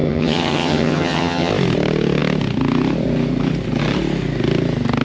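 Stunt motorcycle's engine revving hard while the bike is held up on one wheel in a wheelie. The pitch drops a little about a second in, then is held high with quick throttle blips.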